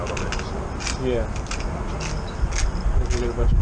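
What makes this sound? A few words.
voices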